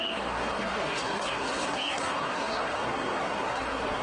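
River water running steadily over a stony bed, with a bird giving short, repeated rise-and-fall call notes every second or so.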